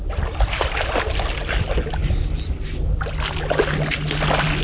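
Water lapping and splashing against a small boat's hull, an irregular crackle of small splashes, over a low rumble of wind on the microphone. A faint steady low hum joins in a little past halfway.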